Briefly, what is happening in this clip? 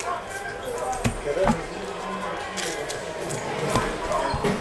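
A few soft knocks and thumps.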